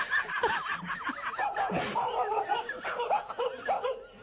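Several people laughing and snickering together, as in a dubbed laugh track, with a short sharp noise about two seconds in.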